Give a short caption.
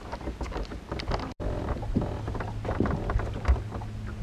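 Sounds aboard a fiberglass bass boat: scattered knocks and clicks of handling on the deck and hull.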